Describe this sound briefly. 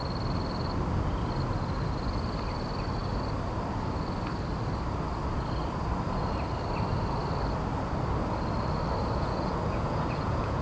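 Steady rumbling outdoor background noise.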